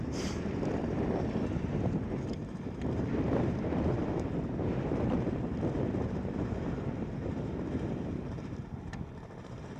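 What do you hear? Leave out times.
A motor runs with a wavering pitch, the drive that pulls the coursing lure along its line.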